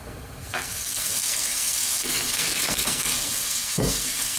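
Food sizzling in a hot frying pan, a steady hiss that sets in about a second in. Several sharp knocks of a knife on a wooden cutting board cut through it, the loudest near the end.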